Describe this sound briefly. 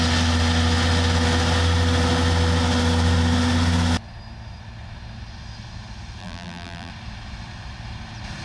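Camera drone's rotors giving a loud, steady hum with several fixed tones.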